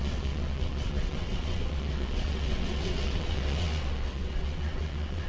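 377-cubic-inch Fontana Clevor V8 running steadily on an engine dyno during its break-in.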